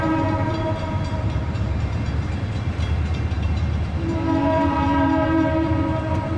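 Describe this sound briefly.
Four blasts on the lead diesel locomotive's Nathan M3 chime horn, which is badly out of tune and in need of re-voicing. The last blast is the longest.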